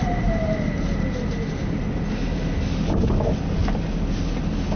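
Inside a Nagoya Municipal Subway 2000 series car with a refurbished IGBT VVVF inverter, running through the tunnel with a steady low rumble. A whine from the inverter and traction motors falls in pitch and fades out in the first two seconds as the train slows. About three seconds in there is a short clunk from the running gear.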